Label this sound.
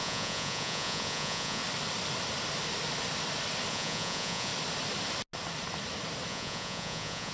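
stream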